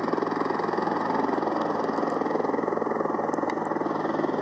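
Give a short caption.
Piper PA-46-310P Malibu's turbocharged six-cylinder piston engine and propeller running steadily as the light aircraft rolls on the ground.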